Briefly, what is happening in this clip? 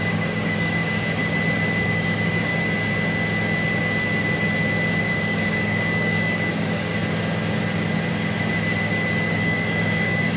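Helicopter turbine engine noise heard from on board.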